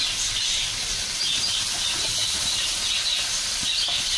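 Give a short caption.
Chopped leafy greens frying in hot oil in a kadai on a gas stove: a steady crackling sizzle as they are stirred and tossed with a spatula.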